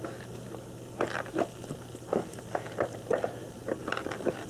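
Irregular light clicks and knocks from something loose shifting inside the boxed HO brass Ken Kidder EB20 locomotive as the box is tilted and turned, about a dozen over a few seconds. These are 'not good sounds', a sign that something inside may be loose or broken.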